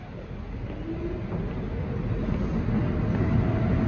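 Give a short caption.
New York City subway train departing the station.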